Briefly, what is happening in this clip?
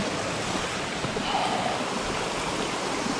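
Steady rushing of stream water spilling over a small concrete weir.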